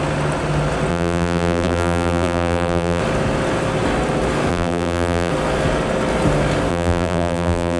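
Land Rover Perentie 110's Isuzu four-cylinder diesel engine running at a steady speed while the truck drives along a gravel dirt track, over a constant rumble of tyres on the road.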